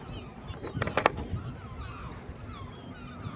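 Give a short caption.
A few sharp knocks and clicks on and around a small sailboat's deck.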